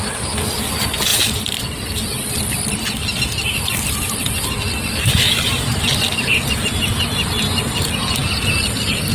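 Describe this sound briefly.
Outdoor ambience with a rapid, repeating high chirping trill that comes and goes, over a steady low rumble on the phone microphone, with a few faint clicks.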